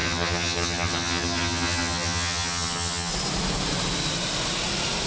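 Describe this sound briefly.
Boeing C-17A Globemaster III's four Pratt & Whitney F117 turbofan engines on landing approach, passing low overhead.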